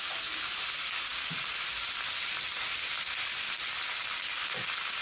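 A large batch of sliced onions sizzling steadily in hot cooking oil in a frying pan, with small crackling pops through the hiss.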